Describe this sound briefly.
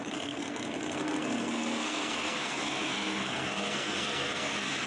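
Engine of a tractor-pull vehicle running at full throttle under load as it drags the sled down the track.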